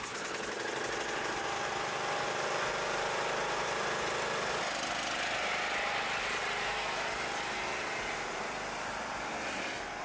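Engine of a Craftsman riding lawn tractor running steadily, just after being started on choke.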